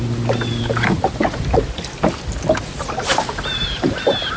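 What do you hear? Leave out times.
A bow-mounted electric trolling motor hums steadily and low.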